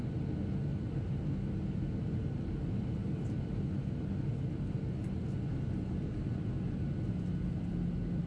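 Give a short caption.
Steady cabin noise of a Boeing 737-700 in flight, heard from a seat over the wing: the low roar of its CFM56 turbofan engines and the airflow along the fuselage.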